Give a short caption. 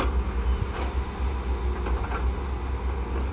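Hydraulic crawler excavators' diesel engines running steadily under digging load, with several clanks and scrapes at irregular intervals as the bucket and boom work the soil.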